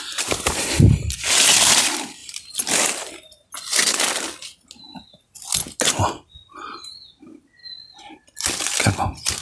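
Leaves and twigs of a young pomelo tree rustling and crackling in bursts as the branches are handled and pushed aside, with a few sharp clicks from pruning shears snipping, about six seconds in and again near the end.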